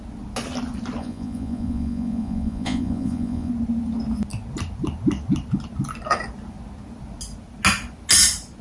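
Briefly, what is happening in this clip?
A metal stirrer clinking and rattling against a drinking glass of beer as it is stirred: a run of sharp taps.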